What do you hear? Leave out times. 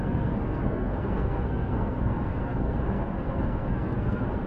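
Steady in-cab noise of a semi-truck cruising at highway speed, about 70 mph: an even engine drone under road and tyre rumble, with no sudden events.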